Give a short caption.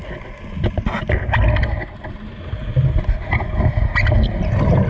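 Scuba diver's own breathing heard through an underwater camera housing.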